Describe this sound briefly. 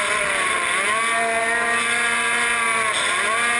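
Racing boat's outboard motor running at speed, its pitch rising and falling over and over.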